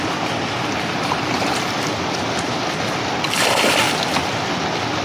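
Steady rush of running water in a trout pool, with one sharp splash about two-thirds of the way through as the surface is broken among the feeding trout.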